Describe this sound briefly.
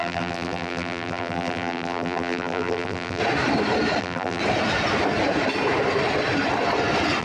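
A Pakistan Railways AGE-30 diesel-electric locomotive hauling a passenger express approaches at speed, its rumble swelling steadily louder.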